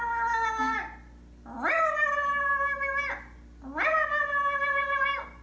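A woman imitating a cat with her voice: three long meows, each rising sharply at the start, then held and sinking slightly, about two seconds apart.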